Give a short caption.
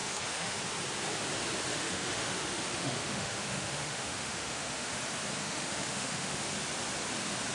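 Storm wind gusting through trees with heavy rain, wind buffeting the microphone.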